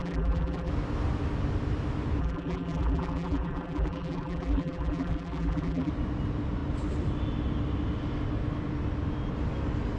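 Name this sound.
traffic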